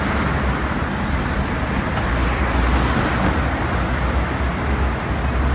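Road traffic: cars driving up out of an underpass, a steady low hum of engines and tyres.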